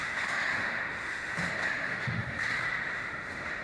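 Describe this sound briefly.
Ice hockey skates scraping and carving on the rink ice, with sharp clacks of sticks and puck now and then and scattered voices calling out.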